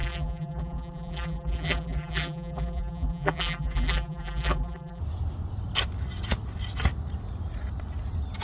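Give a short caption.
Digging around an evergreen tree's root ball to free the roots: irregular scrapes and sharp chops into soil and roots, with a steady low rumble underneath.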